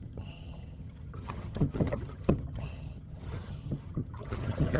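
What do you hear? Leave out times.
Knocks and thumps of gear being handled in a plastic fishing kayak.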